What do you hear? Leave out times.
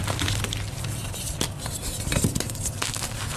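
Hands crushing and crumbling blocks of gym chalk into powder: a steady run of irregular soft crunches and crackles as the chalk breaks up.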